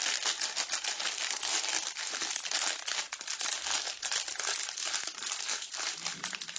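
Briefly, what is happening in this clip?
Metallised plastic wrappers of Magnum ice cream bars crinkling and tearing as they are peeled open by hand.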